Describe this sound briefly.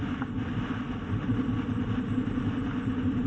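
Steady rush of wind over a camera microphone mounted on a moving pickup truck's roof, mixed with the truck's road and engine noise.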